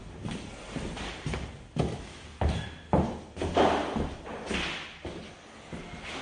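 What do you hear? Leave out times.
Footsteps on a bare, freshly sanded hardwood floor: a string of irregular thuds as someone walks through the rooms.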